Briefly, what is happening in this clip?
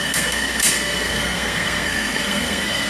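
Steady machine-room drone with a faint high whine, broken by three sharp clicks.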